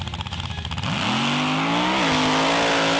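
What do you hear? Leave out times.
A modified off-road SUV's engine rumbling roughly at low revs.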